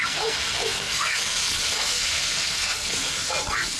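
Chicken pieces frying in hot oil in a pan, a steady sizzling hiss.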